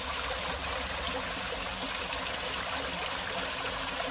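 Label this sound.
waterfall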